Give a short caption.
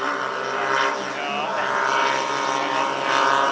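Twin propellers of a large 1:8 scale radio-controlled Dash 8 model airliner, a steady droning hum that grows louder as the model banks around toward the field.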